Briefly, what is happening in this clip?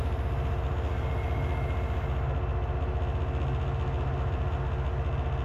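Class 59 diesel locomotive's two-stroke EMD V16 engine running steadily under load while hauling a heavy freight train, heard from the cab: a deep, even drone with a steady hum.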